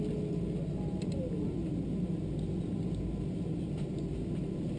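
Steady low rumble inside the cabin of a Boeing 777-200ER taxiing on the ground after landing. The engines at taxi power, the rolling wheels and the airframe blend into one even drone.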